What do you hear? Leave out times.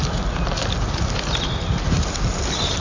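Rustling and crackling of dry leaf litter and twigs.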